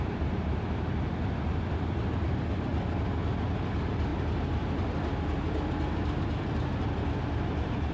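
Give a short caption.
Class 31 diesel locomotive's English Electric V12 engine working steadily as it hauls the train slowly away from the platform, heard from a coach behind it, with the coach rolling on the rails.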